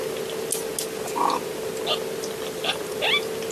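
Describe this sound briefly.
Young kittens, about two and a half weeks old, mewing.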